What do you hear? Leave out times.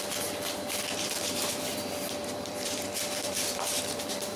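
Plastic film and paper backing of a screen protector rustling and crinkling as it is handled and flexed.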